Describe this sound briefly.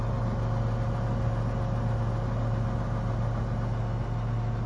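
John Deere 8320R tractor's diesel engine idling steadily, a low even hum.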